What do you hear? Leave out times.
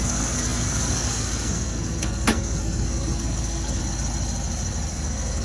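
1955 Chevrolet Bel Air's engine idling steadily.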